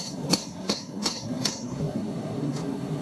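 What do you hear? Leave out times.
Hand hammer forging a red-hot XC75 carbon-steel knife blade on an anvil.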